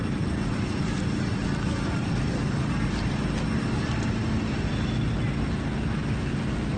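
Steady low rumble of background noise, with faint steady high tones above it and a few faint clicks.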